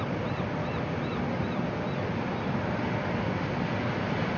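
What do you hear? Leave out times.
Steady outdoor city background noise, an even low rumble.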